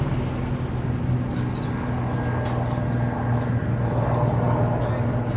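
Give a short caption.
A steady low engine hum under outdoor background noise.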